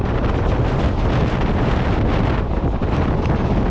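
Wind buffeting a microphone held out of a moving passenger train's window, over the steady rumble of the train running along the track.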